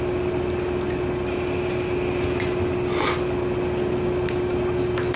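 A few small clicks and taps of fly-tying tools handled at the vise, with a brief rustle partway through and one sharp click near the end, over a faint steady hum.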